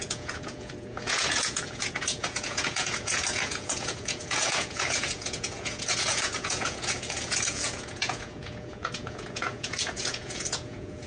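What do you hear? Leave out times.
Plastic cookie packet crinkling and rustling in the hands as it is opened and handled, in irregular bursts of crackles.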